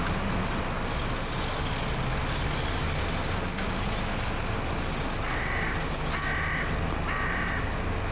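A crow cawing three times in quick succession, over a steady outdoor background hum. Three short high chirps, a couple of seconds apart, stand out as the loudest sounds.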